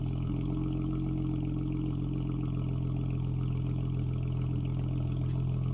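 2019 Dodge Challenger GT's 3.6-litre Pentastar V6 idling steadily, heard at the tailpipes through an aftermarket exhaust: SLP Loudmouth 2.5-inch resonators, muffler and resonator delete, and 2.5-inch pipes from the X-pipe to the tips.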